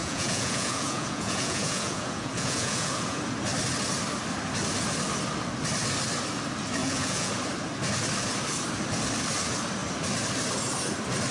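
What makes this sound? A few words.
train wheels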